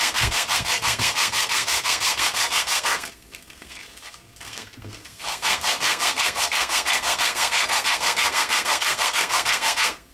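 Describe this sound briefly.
Western red cedar blocks rubbed by hand on a sheet of sandpaper laid flat on a bench, sanding their edges.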